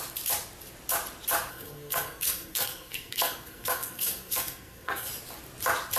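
Kitchen knife slicing green onions on a wooden cutting board: a steady series of knocks of the blade on the board, about three a second. The knife is not that sharp.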